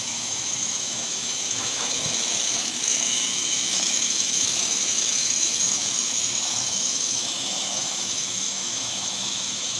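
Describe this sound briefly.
Small electric motor of a toy robot spider whirring steadily as it crawls.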